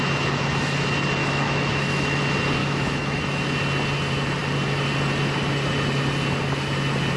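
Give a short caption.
Mercury outboard motor running steadily at speed, pushing a small boat across open water, with wind on the microphone.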